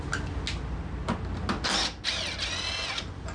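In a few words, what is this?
power tool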